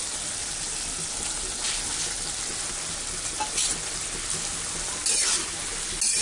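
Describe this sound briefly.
Bottle gourd stems and pieces sizzling steadily in a wok.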